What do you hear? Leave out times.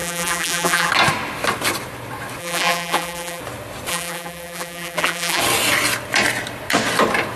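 Irregular clicks, taps and scrapes of metal and plastic as an Acura RSX door latch and lock actuator assembly is worked with a screwdriver and handled inside the door.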